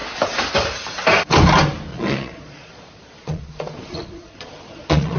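Microwave oven door being handled: a series of clicks and knocks from the door latch and door swinging open and shut, the loudest knocks about a second in and just before the end.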